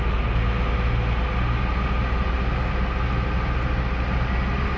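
Cummins diesel engines of a Texoma Taurus drilling rig running with a steady, smooth drone.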